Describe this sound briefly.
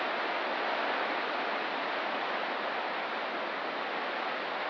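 Ocean surf on a rocky coast: a steady, even hiss of breaking and washing waves with only slight rises and falls in level.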